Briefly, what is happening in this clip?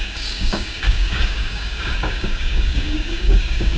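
Water ride heard from on board the boat: a steady rumble and rushing water with a hiss, swelling in loud surges several times.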